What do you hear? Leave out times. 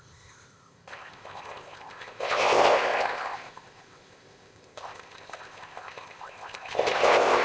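A shoal of small fish breaking the sea surface.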